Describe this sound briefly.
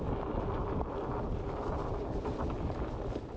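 Wind rushing over the microphone with the steady rumble of fat-bike tyres rolling down a dirt trail.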